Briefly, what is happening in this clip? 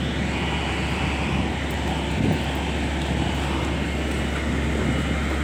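Diesel engine of a mobile boat hoist (travel lift) running steadily with a deep, even drone while it holds a fishing boat in its slings, with a few short knocks here and there.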